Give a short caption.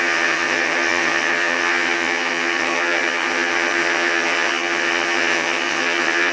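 Handheld electric hair dryer running steadily at close range, blowing a small dog's damp fur dry.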